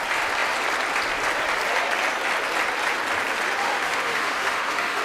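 Large crowd applauding steadily, a dense, even clapping that neither builds nor fades.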